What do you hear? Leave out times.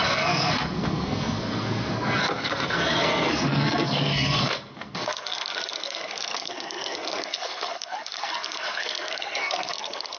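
RC desert buggy driving on the road: its motor whine rises and falls with the throttle over the rattle and crunch of tyres and chassis on the pavement.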